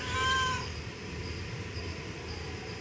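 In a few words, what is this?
cat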